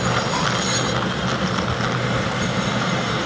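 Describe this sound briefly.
Bus running along a highway, heard from inside the cab: a steady drone of engine and road noise.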